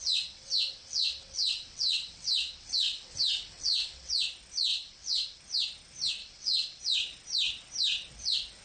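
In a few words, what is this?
chick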